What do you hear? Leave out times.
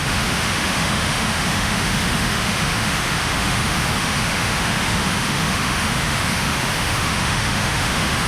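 DHX-400 'Nimbus' hybrid rocket engine firing steadily on a static test stand: a loud, even rush of noise across all pitches, with no change in level or pitch.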